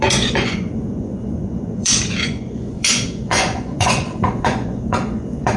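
Kitchen dishes being handled: a string of about a dozen sharp clinks and knocks at irregular intervals, as crockery and containers are picked up and set down.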